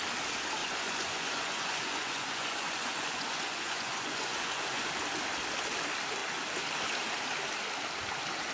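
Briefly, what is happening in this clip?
Rain-swollen, muddy stream in flood, its water rushing steadily over and along eroded banks.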